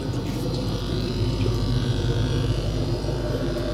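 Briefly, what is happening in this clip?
Steady hum of aquarium air pumps with water bubbling and trickling in the tanks.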